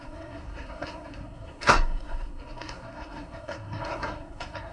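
Brown paper delivery envelope rustling and crinkling as it is opened by hand, with one much louder sharp crackle about two seconds in.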